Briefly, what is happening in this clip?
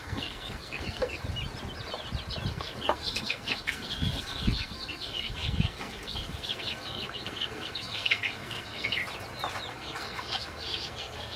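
Muscovy ducklings peeping.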